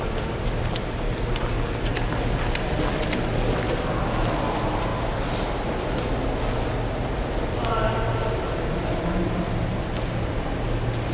Sound effects > Human sounds and actions
Museum ambience - Washington DC National Gallery of Art
Museum ambience of the national Gallery of Art in Washington DC. People passing by, conversations, lots of room reverb in different sized rooms, including an atrium at the beginning. Stereo ORTF
gallery, Room, Ambience, reverb, Ambiance, echo, museum